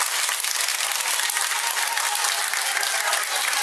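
A crowd applauding, many hands clapping together steadily.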